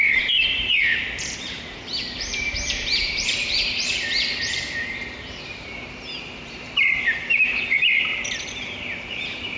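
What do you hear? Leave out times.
Many small birds chirping and twittering in dense, overlapping bursts.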